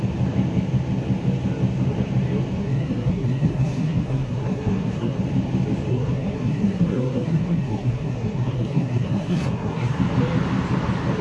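Electric train running at speed, heard from inside the driver's cab: a steady low rumble of wheels on the rails, with a higher rushing noise joining about nine seconds in.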